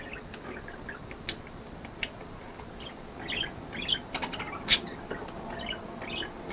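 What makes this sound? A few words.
pencil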